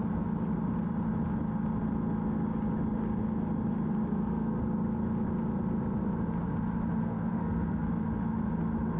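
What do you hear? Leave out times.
Yamaha MT-07 motorcycle's parallel-twin engine running steadily at cruising speed, heard from on the bike, a constant engine drone with no gear changes or revving.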